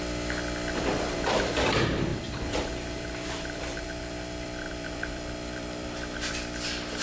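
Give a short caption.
Lavazza Espresso Point espresso machine's pump running with a steady hum while a test shot brews after a button board replacement.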